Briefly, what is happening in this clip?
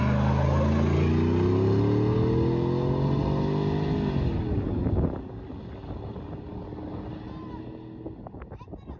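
Chevrolet S10 pickup being test-driven: an uneven engine rumble with crackles while it moves at low speed.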